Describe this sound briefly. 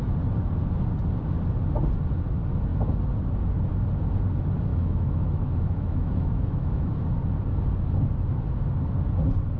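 Steady low rumble of tyres on the road and the petrol engine of a 2019 Ford Kuga cruising at motorway speed, heard inside the cabin.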